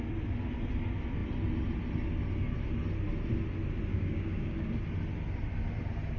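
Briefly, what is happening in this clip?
CLAAS LEXION 8900 combine harvester running at full throttle with its threshing unit and header engaged, a steady low rumble heard from inside the cab.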